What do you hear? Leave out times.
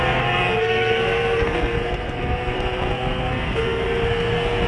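Motorcycle engine running hard on a race track: its note climbs steadily under acceleration and drops abruptly a few times with gear changes and braking.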